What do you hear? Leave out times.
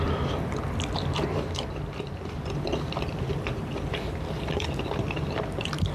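Close-up sounds of a person chewing and biting rice and adobo chicken innards, with many small wet clicks and smacks.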